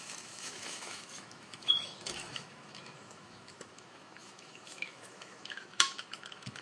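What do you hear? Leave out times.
Light handling sounds at a table: scattered small clicks and taps of a soda can and a paper napkin as a child drinks from the can.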